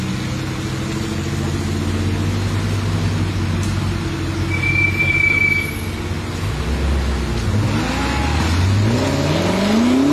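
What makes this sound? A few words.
car exhaust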